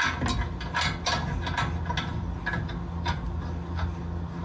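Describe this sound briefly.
Metal caliper bracket bolts clicking and clinking against the bracket and steering knuckle as they are threaded in by hand.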